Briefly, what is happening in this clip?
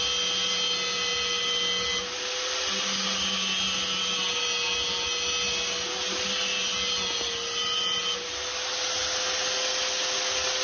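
Corded angle grinder with a cut-off disc cutting into a steel chainsaw bar.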